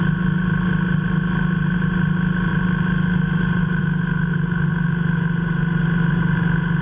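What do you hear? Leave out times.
Motorcycle engine running steadily at cruising speed, a constant drone mixed with wind noise.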